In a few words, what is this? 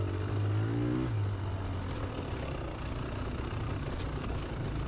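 dirt bike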